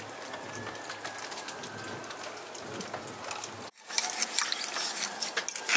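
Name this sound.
spoon stirring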